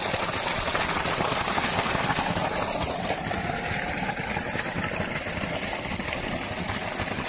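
Water gushing steadily from a PVC pump outlet pipe, a constant rushing, with a pump motor running beneath it.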